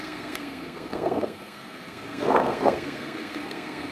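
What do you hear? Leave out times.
Claas Scorpion telehandler's diesel engine running, its revs rising and falling as it works.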